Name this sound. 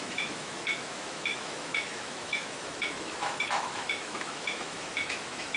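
ticking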